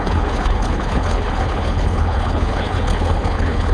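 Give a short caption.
Cessna 152's Lycoming O-235 four-cylinder engine and propeller running steadily, a loud low drone heard inside the small cockpit.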